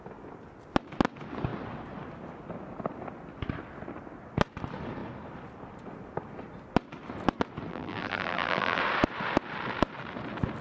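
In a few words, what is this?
fireworks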